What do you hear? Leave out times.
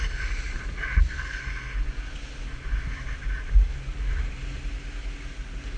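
Fishing boat running at speed through waves: wind buffeting the microphone and water rushing past the hull, with a faint steady engine drone underneath.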